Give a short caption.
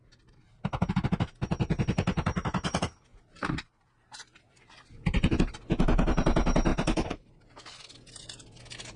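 Claw hammer nailing down a metal transition strip over laminate flooring: several runs of quick, sharp strikes with short pauses between them.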